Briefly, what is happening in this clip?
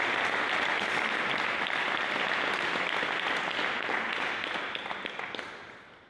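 Audience applauding: a few scattered claps.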